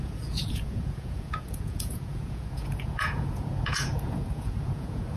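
A plastic spatula scraping and tapping against a small makeup pot and a glass tray as pink makeup is scooped out and dropped into clear slime: a few light clicks, with two louder taps about three and four seconds in, over a low steady hum.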